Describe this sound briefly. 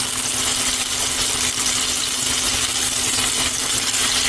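Beef and vegetables sizzling on a round griddle pan over a portable gas stove, a steady frying hiss.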